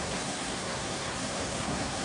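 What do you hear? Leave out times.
Waterfall rushing steadily, an even hiss of falling water.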